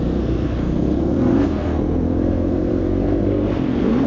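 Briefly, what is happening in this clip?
Dirt bike engine heard from the rider's own position while riding a dirt trail, its pitch rising and falling with the throttle and gear changes. A few brief sharp clicks or knocks cut through now and then.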